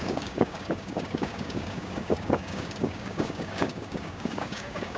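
Inside a vehicle driving on a rough dirt track: a steady low rumble of engine and tyres, with irregular knocks and rattles as the vehicle jolts over ruts and bumps.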